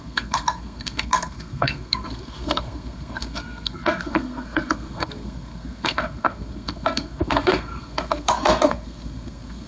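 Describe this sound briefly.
Irregular clicks, taps and knocks of an HFAS100BRM keypad deadbolt's interior back panel and battery housing being handled and fitted back onto a door.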